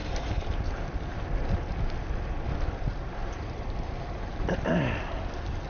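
Wind rushing over the microphone and bicycle tyres hissing on wet pavement at riding speed. About five seconds in, a brief, louder sound falls quickly in pitch.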